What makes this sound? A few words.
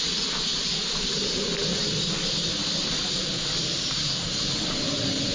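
footsteps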